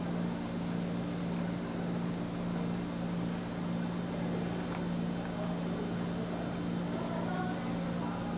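A steady mechanical hum with a few fixed low tones over a faint hiss, like a running electric motor. A faint click about five seconds in.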